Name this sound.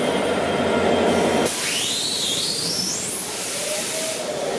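diesel engine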